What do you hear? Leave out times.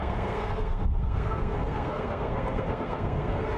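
Freight train wagons passing close on the rails: a loud, steady rumble and rattle of wheels and wagon bodies.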